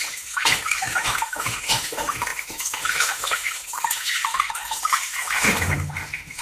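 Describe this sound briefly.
Tap water running into a plastic basin in a stainless-steel sink while hands rub and rinse a whole tilapia, with irregular splashing.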